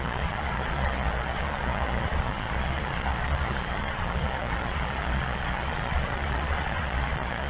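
Steady outdoor background noise: a low rumble under an even hiss, with a couple of faint high chirps about three and six seconds in.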